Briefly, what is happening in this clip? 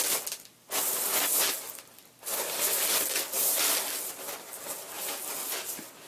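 A ferret scrabbling through a pile of macaroni.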